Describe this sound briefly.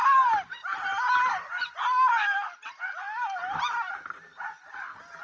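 A team of sled dogs yelping and whining in an overlapping chorus of short rising-and-falling cries, the excited clamour of dogs being hitched up to run.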